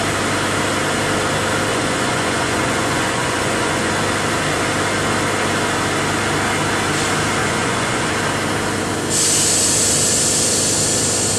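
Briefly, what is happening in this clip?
Sauer WP4205 B3-6 reciprocating gas booster compressor running steadily, a loud even machine hum.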